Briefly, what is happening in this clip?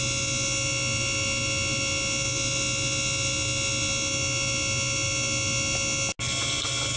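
Small electric water pump running steadily, circulating water through tubing into a beaker: a constant hum with several high whining tones and a wash of water.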